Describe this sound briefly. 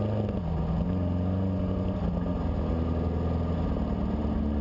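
Dune buggy engine running under way while driving over sand dunes, heard from on board.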